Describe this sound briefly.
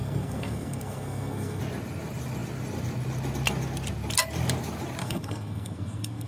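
An engine running steadily at idle, with sharp metal clinks and small jangles over it.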